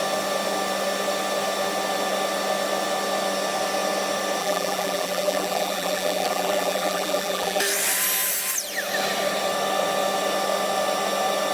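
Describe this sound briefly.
A dust-extraction vacuum hooked to a Ridgid compound miter saw runs steadily throughout.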